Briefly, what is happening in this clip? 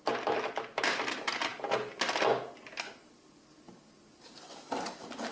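Small decorative fireplace logs being set down and shifted by hand on a bed of loose crystal ember stones, the crystals clicking and rattling against each other.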